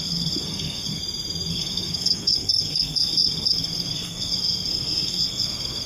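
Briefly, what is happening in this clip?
Tropical forest chorus of insects and frogs.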